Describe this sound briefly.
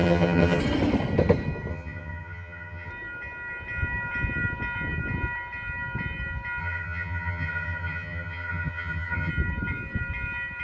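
A freight train's flat wagons roll past on the rails.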